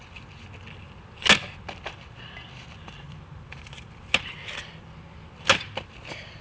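A paper notebook, part of a homemade mock laptop, struck against concrete: three sharp smacks, the first about a second in and two more a little over a second apart later on, with light scuffing and rattling after each.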